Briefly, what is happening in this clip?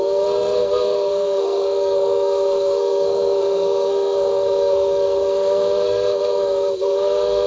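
Steam locomotive's chime whistle sounding a chord of several tones in blasts.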